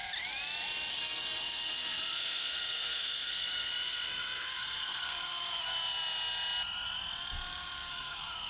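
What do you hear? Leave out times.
Small electric RC helicopter.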